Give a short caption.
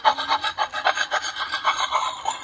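Coarse grit side of a Lansky puck sharpening stone rubbed in small circles along the high-carbon steel edge of a Marbles Hunter's Axe: a rapid, steady grinding rasp as the edge is sharpened.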